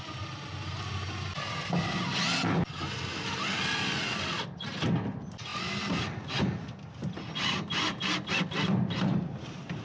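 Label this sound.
drill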